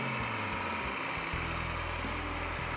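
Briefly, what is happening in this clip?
Case IH STX385 QuadTrac tractor's diesel engine running steadily as the tracked tractor moves.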